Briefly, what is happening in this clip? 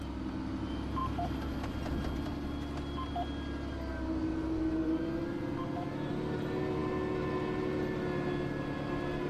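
Fendt 1167 Vario MT tractor running steadily under load, heard from inside its cab.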